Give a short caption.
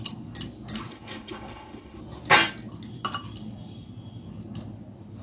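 Hands rolling a ball of milk-powder peda dough between ghee-greased palms over a steel plate.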